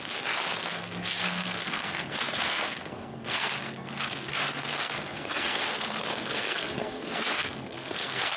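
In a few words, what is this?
footsteps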